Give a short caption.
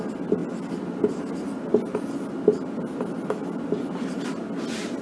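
Marker pen writing on a whiteboard: faint, irregular taps and short strokes as letters are drawn, over a steady low room hum.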